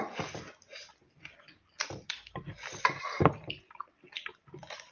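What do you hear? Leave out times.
Clinks and scrapes of fingers on a ceramic plate as rice and curry are mixed and scooped up by hand, coming in irregular short bursts, with eating sounds between them.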